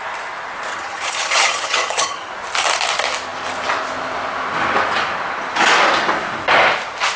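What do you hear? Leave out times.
Plastic cling film crackling and rustling in short, irregular bursts as it is handled over a glass bowl of bread dough, with a few sharp clicks among them.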